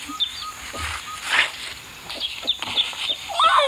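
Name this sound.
chicken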